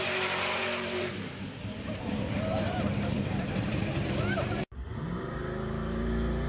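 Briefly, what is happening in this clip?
Donk drag cars' V8 engines revving hard, the pitch climbing in two long pulls.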